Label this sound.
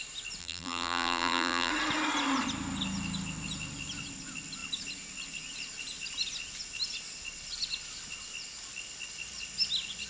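elephant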